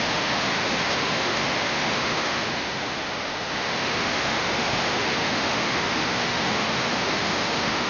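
Steady hissing noise with a few faint ticks, cutting off suddenly near the end.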